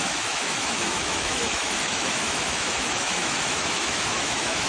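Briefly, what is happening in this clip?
Waterfall cascading over rock steps.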